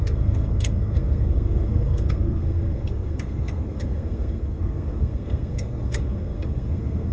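Small sharp irregular clicks of a metal L key being fitted to and turned in the screws of a dashboard phone-mount base, over a steady low rumble in the car's cabin.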